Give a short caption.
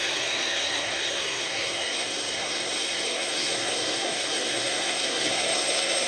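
Boeing 747-400 freighter's GE CF6 turbofan engines running at taxi power: an ear-piercing, hard metallic whine with steady high tones over a broad jet rush.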